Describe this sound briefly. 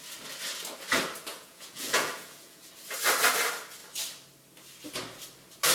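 Kitchen handling noise.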